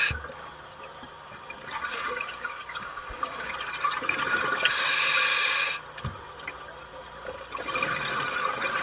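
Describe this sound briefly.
Scuba diver breathing through a regulator underwater: a hissing inhalation.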